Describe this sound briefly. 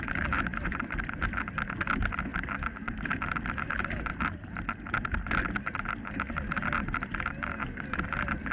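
Mountain bike rolling over a rough, stony forest track: a steady rumble with a dense rattle of quick clicks and knocks from the bike and its mounted camera jolting over the ground.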